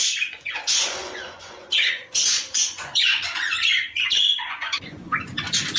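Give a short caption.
Budgerigars chattering in mating season: a dense, rapid stream of squawks, chirps and warbling calls.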